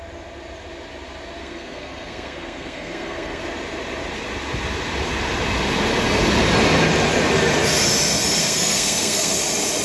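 Class 69 diesel locomotive with its EMD V12 engine, running light with no wagons behind it, approaching and passing. The engine's rumble and the wheel noise on the rails grow steadily louder to a peak about three-quarters of the way through, then ease slightly as it goes by.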